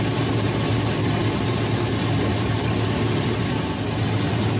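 The 5.3 L V8 of a 2002 GMC Sierra idling steadily with the hood open, running during the coolant refill after a water pump replacement.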